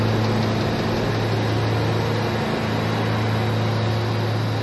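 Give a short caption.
Dark ambient film-score drone.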